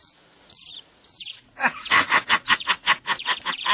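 Crickets chirping in short, evenly repeated pulses; about two seconds in, a louder, rapid chatter of sharp calls starts over them.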